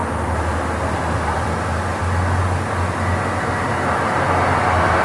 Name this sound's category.
Soundscapes > Urban